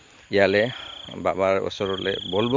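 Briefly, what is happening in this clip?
A cricket trilling in three short runs of a rapid, high, evenly pulsed note, over a voice speaking.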